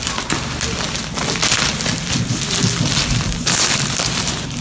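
Clear plastic shrink-wrap crinkling and rustling in irregular bursts as it is pulled off a boxed CD set, loudest about two seconds in and again a little before the end.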